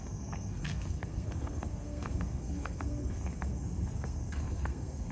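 Footsteps in sandals on a concrete path, an irregular run of light steps, over a steady high-pitched chorus of night insects.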